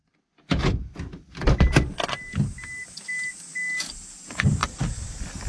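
A car door being opened from inside, with clunks and thumps of the latch and handling, starting under a second in. The car's warning chime beeps five times, about twice a second, and a steady hiss sets in as the door opens.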